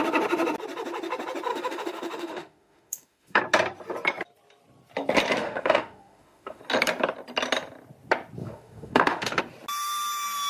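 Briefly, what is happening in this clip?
Handsaw cutting through a stack of small wooden blocks, in runs of back-and-forth rasping strokes broken by short pauses.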